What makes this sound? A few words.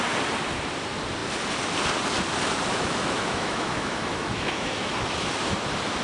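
ocean surf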